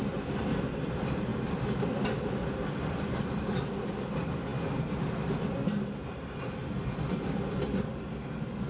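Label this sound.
freight train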